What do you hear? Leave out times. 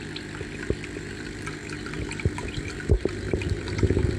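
Aquarium filter running.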